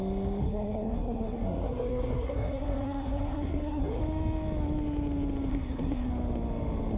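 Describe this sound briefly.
Honda CBR 600 F3's inline-four engine pulling under way.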